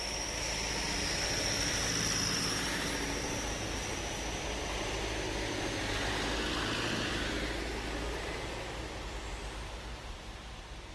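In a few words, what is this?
tractor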